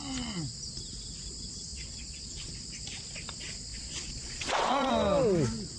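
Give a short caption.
Insects chirring steadily in a high, even band.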